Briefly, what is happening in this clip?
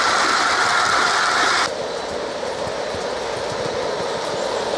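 Battery-powered LGB Corpet-Louvet model locomotives and their coaches running on garden track: a steady rolling noise of small wheels on rail, with sharp clicks over the rail joints.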